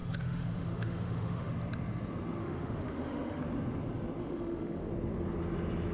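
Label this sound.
tractor engine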